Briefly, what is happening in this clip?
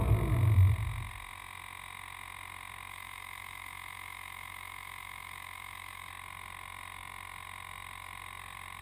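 Electric motor and propeller of a Kyosho Calmato 60 RC plane converted to electric, heard from an onboard camera, whining up and down in pitch as the throttle is worked on the ground.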